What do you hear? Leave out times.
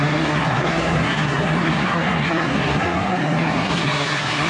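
Several motocross dirt bikes racing through a corner together, their engines revving up and down as the riders get on and off the throttle.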